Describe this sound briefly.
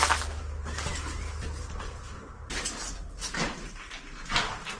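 Footsteps crunching on grit and rubble on a debris-covered floor, about five irregular steps.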